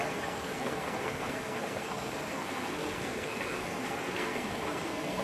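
Steady rush of running water, with faint voices in the background.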